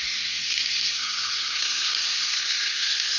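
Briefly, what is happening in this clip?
Steady, dense chorus of night insects, a continuous high-pitched chirring hiss.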